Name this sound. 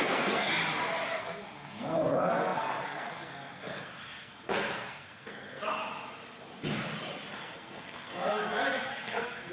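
RC truck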